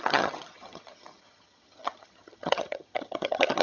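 Cardboard gift-box packaging being handled: rustling and light clicks and knocks in two bursts, a short one just after the start and a longer, busier one in the last second and a half, with a lull between.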